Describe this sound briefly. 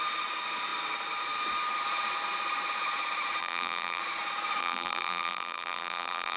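An electric drill spinning a mixing rod in a bucket of thick clay-wax emulsion and a multichannel peristaltic flow-dividing pump running at 335 RPM, together making a steady high-pitched machine whine.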